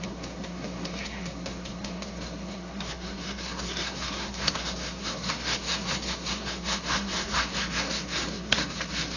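A dry paint brush scrubbing back and forth across a wooden board in quick repeated strokes, faint at first and louder from about two and a half seconds in, over a steady low electrical hum.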